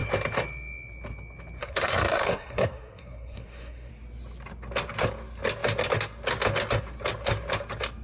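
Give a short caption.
Keys of a 1977 Tomy's Tutor Typer toy typewriter being pressed, plastic clacking in quick runs of several strokes with short pauses between.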